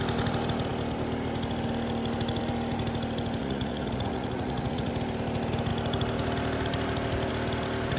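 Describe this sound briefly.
Small 49cc scooter engine idling steadily, an even low running note with no revving.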